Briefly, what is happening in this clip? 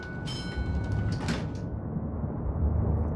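Passenger lift.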